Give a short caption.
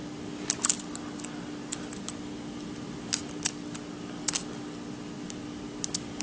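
Metal lock pick and tension tool working the pins of a Schlage SC4 six-pin core in a Stanley padlock during single-pin picking: irregular sharp little clicks and ticks, some in quick clusters, as the pins are lifted and set.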